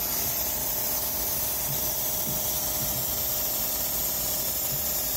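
Steady, even hiss with a faint hum underneath; nothing else stands out.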